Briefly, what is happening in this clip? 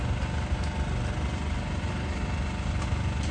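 An engine running steadily at idle, a continuous low hum with a few faint clicks over it.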